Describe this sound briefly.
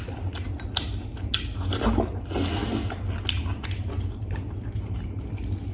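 Close-up eating sounds: wet chewing and small mouth clicks while eating instant noodles and vegetables, with four louder slurps of noodles spread through, over a steady low hum.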